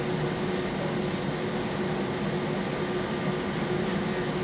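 Steady cabin noise inside an Airbus A320 taxiing on the ground: a constant rumble and hum from the engines at low thrust, with a faint steady tone running through it.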